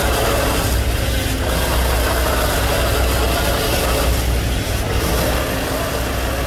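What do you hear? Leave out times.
Shotcrete rig running.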